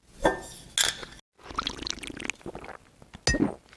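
Glass clinking: a light clink, a sharp ringing clink about a second in, a stretch of small rattling, then another sharp ringing clink near the end.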